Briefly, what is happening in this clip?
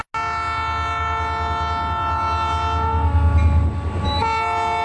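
Diesel freight locomotive's multi-chime air horn sounding a series of blasts, mostly long ones with a couple of shorter ones, over the low rumble of the locomotive and train.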